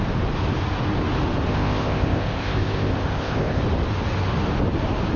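Steady rush of wind on the microphone and water churning in the wake of a ski boat running at speed, with the boat's engine droning low beneath.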